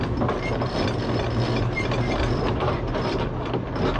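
Sailing yacht's sheet winch clicking rapidly as the sheet is hauled in during a tack, the winch pawls ratcheting as the drum turns.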